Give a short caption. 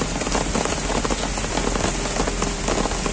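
Gentle rain falling steadily on trees, lawn and paving: an even hiss of many fine drops.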